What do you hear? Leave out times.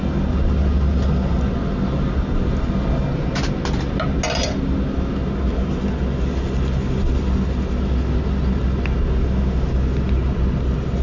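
Scattered light clinks and knocks of a metal spoon against a saucepan and roasting pan as melted butter is spooned over whole raw chickens.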